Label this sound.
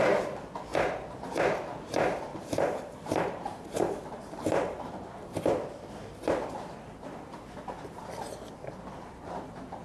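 knife chopping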